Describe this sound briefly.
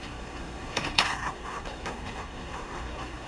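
Screwdriver clicking and scraping inside the spindle bearing bore of a lathe headstock while an oil wick and its retaining wire are pushed into place. The clicks are irregular.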